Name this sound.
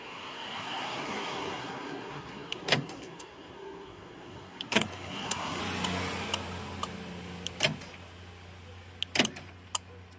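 power window motor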